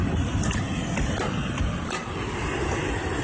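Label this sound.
ice chipping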